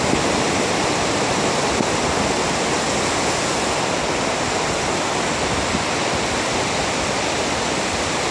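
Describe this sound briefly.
Ocean surf breaking on a sandy beach.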